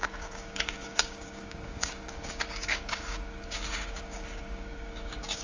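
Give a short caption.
Small paper poinsettia blossoms and a holly leaf being pinched and folded into shape by hand: scattered paper rustles, crinkles and light clicks, over a faint steady hum.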